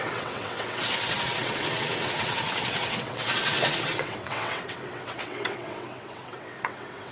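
Paper towel rubbing against a green cherry bowl turning on the wood lathe, a rushing hiss in two stretches, the second louder, as the mineral-oil slurry from wet sanding is wiped off. About halfway through a thin high whine stops and the rubbing dies away, leaving a few faint clicks of handling.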